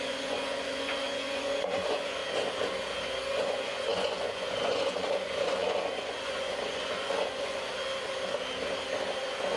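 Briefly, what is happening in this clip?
Electric hand mixer running steadily, its beaters churning butter and powdered sugar for buttercream in a ceramic bowl. The motor's whine shifts in pitch now and then as the load changes.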